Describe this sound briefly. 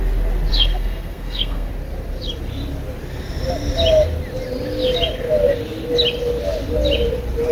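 A bird chirping over and over.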